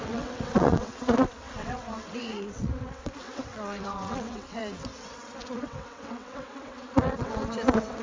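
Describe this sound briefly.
Honeybees swarming out of an open hive, a dense steady buzz with single bees flying close past and their pitch rising and falling. The bees are very cross at having their hive opened.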